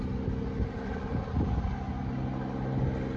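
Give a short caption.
Helicopter flying away under a slung load, its rotor and engine a steady drone of several pitched tones that thins out as it recedes. Irregular low thumps of wind buffet the microphone.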